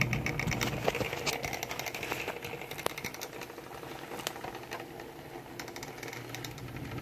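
HO scale brass steeple cab electric locomotive running slowly on model track, giving off faint, rapid, irregular clicking from its wheels and gearing, thinning out after the first few seconds.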